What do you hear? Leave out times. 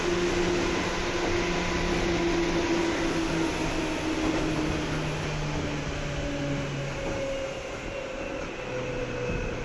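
Seibu 2000 series electric train heard from inside the car, running and slowing down. Its motor and gear whine falls steadily in pitch over the rumble of the wheels on the rails.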